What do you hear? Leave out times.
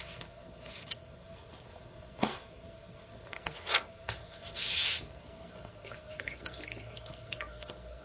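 Close handling of a watercolour paper test strip and paintbrush on a tabletop: a few light clicks and taps.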